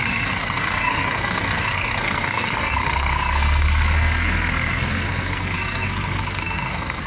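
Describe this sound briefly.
Reversing alarm on a Scania G440 truck beeping steadily and repeatedly as the tractor unit and its low-loader trailer manoeuvre, over the low running of its six-cylinder diesel engine.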